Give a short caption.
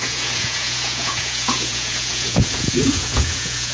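Steady sizzling hiss of food frying on a griddle, with a few light knocks and clinks of a spoon against a glass bowl.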